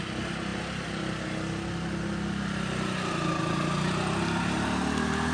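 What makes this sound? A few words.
motorcycle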